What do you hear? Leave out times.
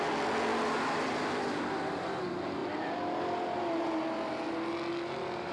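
Several dirt-track stock car engines running together, their pitch rising and falling as the cars go around the track.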